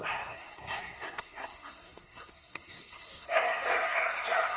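Dog whining: a few short pitched cries at the start, then a longer run of high whining from about three and a half seconds in.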